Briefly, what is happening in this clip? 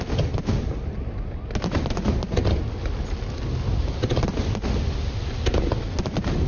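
Aerial fireworks bursting in a dense, rapid barrage: many overlapping bangs, one after another without a pause, over a steady low rumble.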